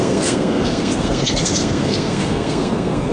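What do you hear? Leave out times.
Small birds chirping over and over in short high calls, over a steady low hum of background noise.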